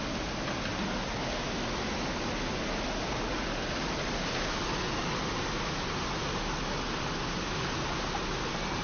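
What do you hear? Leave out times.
Steady, loud rush of white water pouring down a waterfall.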